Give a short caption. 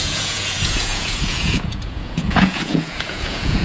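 Aerosol can of brake cleaner spraying onto a motorcycle's front brake disc and caliper: a steady hiss in several long bursts.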